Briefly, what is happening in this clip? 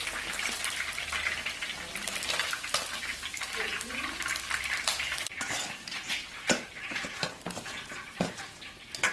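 Chicken feet deep-frying in a wok of hot oil, a dense steady sizzle, with metal tongs clacking as pieces are lifted out.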